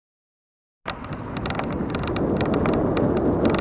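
Wind buffeting the microphone outdoors, a dense low rumble with scattered sharp clicks and rattles. It starts abruptly about a second in and cuts off suddenly.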